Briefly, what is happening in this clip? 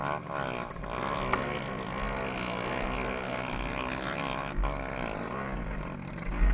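A small 125–200 cc dirt bike engine, heard from on board, revving up and down again and again as it is ridden hard round a dirt track. There are low thumps of wind on the microphone.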